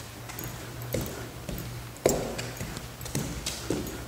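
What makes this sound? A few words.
footsteps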